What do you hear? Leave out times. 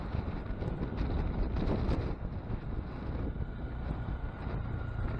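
Wind buffeting an action camera's microphone on a moving Honda Grom motorcycle, over a steady low engine and road rumble.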